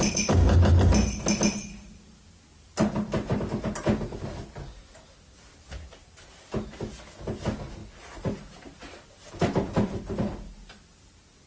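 A drum beat plays for about two seconds and stops abruptly. After a moment of near silence come scattered soft, irregular taps and knocks of fingers on keyboard keys and controls.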